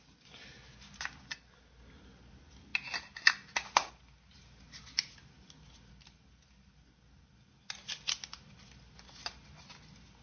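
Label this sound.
plastic bag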